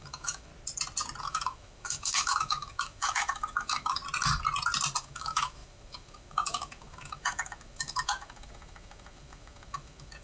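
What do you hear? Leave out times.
Laptop keyboard typing.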